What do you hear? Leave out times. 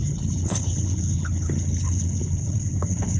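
Steady high-pitched drone of an insect chorus, with a few faint bird chirps over a low rumble.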